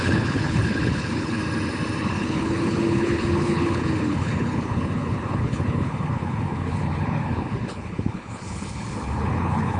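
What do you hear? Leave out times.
Heavy diesel engines of a Hino 500 dump truck and a Hitachi ZX350 excavator running hard under load as the excavator lifts the mired truck out of the mud.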